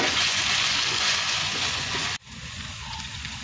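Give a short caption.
Sliced onions and greens sizzling as they fry in a clay pot, stirred with a wooden spoon.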